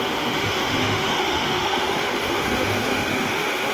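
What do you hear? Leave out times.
Terex backhoe loader's diesel engine running steadily as its rear arm digs soil and swings loads into a tractor trolley, with a high whine that steps up and down in pitch several times as the hydraulics work.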